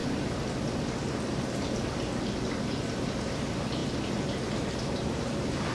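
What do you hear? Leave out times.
Steady faint hiss.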